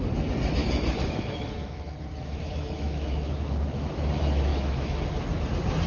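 Union Pacific freight train of autorack cars passing close by at speed: a steady, loud low rumble of steel wheels rolling on the rails, with the clatter of the cars over the track.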